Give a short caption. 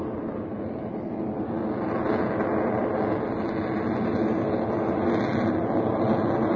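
Jet engine noise from a Sukhoi Su-30MKI fighter's twin AL-31FP afterburning turbofans as it manoeuvres overhead.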